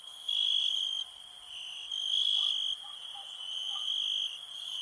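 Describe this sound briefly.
Nighttime chorus of crickets and frogs.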